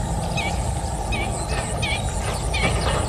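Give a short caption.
Birds chirping over and over in short, quick calls, with a faint high trill and a steady low rumble underneath.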